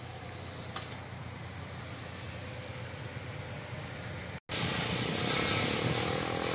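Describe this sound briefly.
Road traffic on a busy city street: cars and a city bus driving past.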